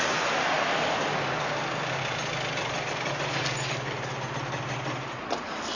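Motorcycle engine running with a steady low hum under a broad wash of noise; the hum stops near the end and a single sharp click follows.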